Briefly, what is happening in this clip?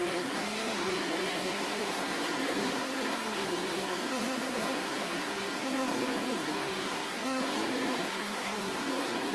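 VersaLaser laser cutter at work cutting foam board: a steady rush of air from its fume filter, with the carriage's stepper motors humming in short tones that change pitch each time the head moves to trace another line.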